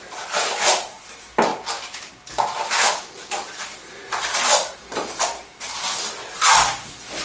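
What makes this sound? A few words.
comb tool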